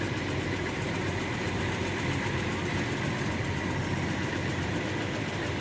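An old combine harvester's diesel engine idling steadily, a loud even running sound with a fine regular pulse.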